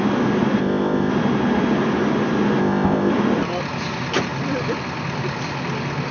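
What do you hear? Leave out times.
A mechanical ammunition loader feeding 20mm rounds clatters.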